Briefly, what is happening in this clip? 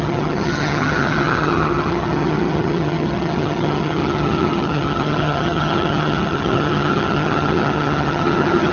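Electric subway train pulling out of the station. Its traction motors whine in several steady tones, with short rising glides as it gathers speed, over a continuous rumble of wheels on rail.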